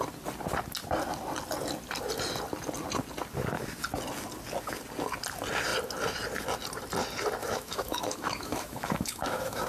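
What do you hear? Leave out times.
Close-miked eating sounds.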